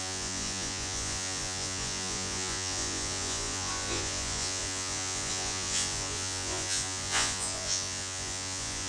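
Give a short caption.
Chicken and chilies simmering in a wok over a small gas flame.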